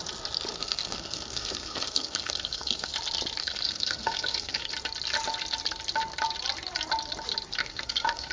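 Fish pieces deep-frying in hot oil: continuous sizzling with fine crackles.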